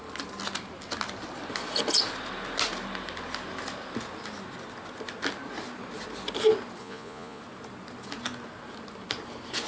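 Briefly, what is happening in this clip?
A sheet of paper being folded and creased by hand against a wooden tabletop: irregular rustling and crinkling with scattered small clicks and taps, and a few sharper snaps.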